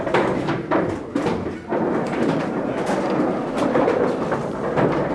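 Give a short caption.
Chairs being picked up and set back in place, with irregular knocks, clunks and scrapes over the shuffling and low hubbub of a room full of people moving about.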